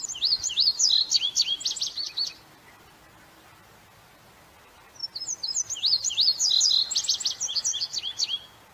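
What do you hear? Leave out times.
Male indigo bunting singing.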